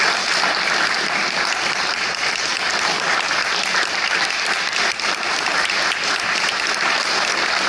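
Audience applauding: many hands clapping in a steady patter.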